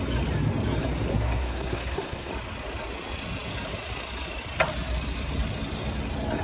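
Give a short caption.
Steady rushing noise of a bicycle being ridden on asphalt: wind on the microphone and tyres rolling.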